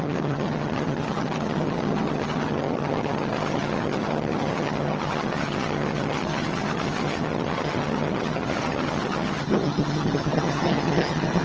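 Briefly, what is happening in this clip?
Steady rushing wind and road noise at highway speed, heard by a microphone on a moving vehicle.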